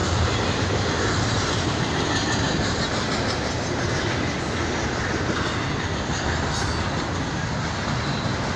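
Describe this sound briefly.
Norfolk Southern intermodal freight train's double-stack container well cars rolling past, steel wheels running steadily on the rails.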